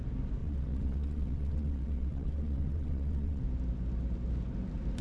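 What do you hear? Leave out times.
Steady low rumble of a car driving on a rain-soaked road, heard from inside the cabin: engine and tyre noise.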